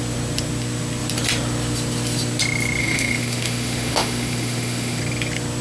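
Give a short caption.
Handling noise: scattered light clicks and taps as hands work a pad, over a steady low hum.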